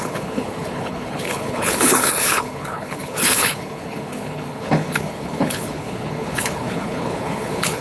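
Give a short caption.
Close-up eating sounds of a man eating with his hands: chewing and small mouth clicks, with a few louder short wet smacks or slurps spread through. These sit over a steady hum from the room's air conditioning.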